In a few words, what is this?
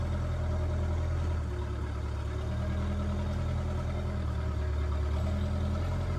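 backhoe engine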